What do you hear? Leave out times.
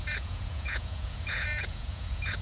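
Steady low rumble of the diesel locomotives leading an approaching BNSF grain train.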